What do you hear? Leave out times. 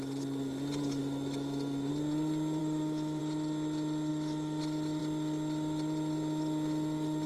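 Electric motor and pusher propeller of a Multiplex EasyStar model plane droning steadily in flight, heard from on board.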